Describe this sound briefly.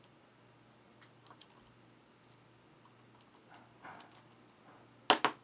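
Light clicks and taps of a small precision screwdriver turning a screw in a plastic mini-quadcopter frame.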